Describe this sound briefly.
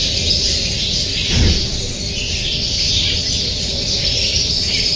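Many small birds chirping at once in the background, a dense, continuous twittering.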